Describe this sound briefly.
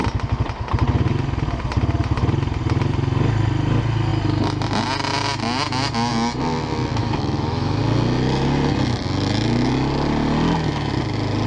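Honda FourTrax ATV engine heard from the rider's seat, running along a dirt trail, its pitch rising and falling again and again as the throttle opens and closes through the gears. A higher-pitched engine revs up in short rises at a few points.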